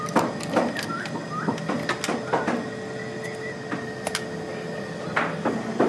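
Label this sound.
stitching machine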